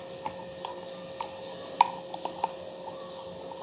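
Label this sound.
spoon and jar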